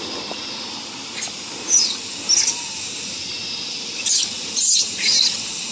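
Newborn macaque squealing: two short high squeaks about one and a half seconds in, the first falling in pitch, then three louder, shriller squeals in quick succession near the end, over a steady hiss.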